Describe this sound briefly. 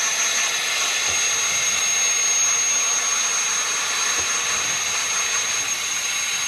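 Compressed air hissing steadily through a VP4 pneumatic pump rig, with a thin high whine.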